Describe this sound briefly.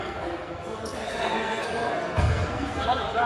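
A basketball bouncing repeatedly on a hardwood gym floor during play, with players' voices ringing through the large hall.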